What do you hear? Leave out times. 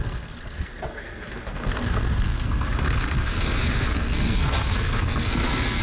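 Mountain bike riding down a rough dirt singletrack, heard from a handlebar-mounted action camera.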